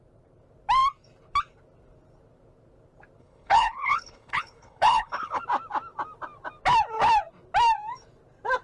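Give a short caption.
Dog barking and whining in short, high-pitched yips.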